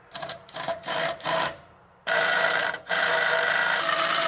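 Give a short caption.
Cordless impact driver running bolts into a strip-till bar's row-unit mounts in several bursts.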